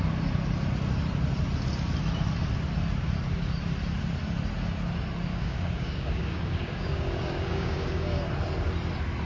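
Steady low engine rumble of road vehicles idling and passing close by.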